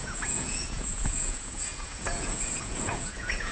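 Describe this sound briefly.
A yo-yo spinning on its string during a string trick, with faint scattered ticks as the string is wrapped around it and comes undone.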